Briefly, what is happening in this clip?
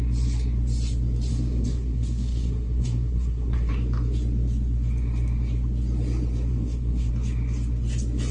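Double-edge safety razor with a Nacet blade scraping through lathered stubble in a run of short, irregular strokes. A steady low hum runs underneath.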